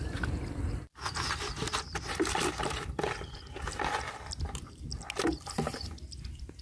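Feet sloshing through shallow muddy water. After a cut, fish splashing and slapping in a plastic basin of water as hands grab them, with scattered knocks and splashes.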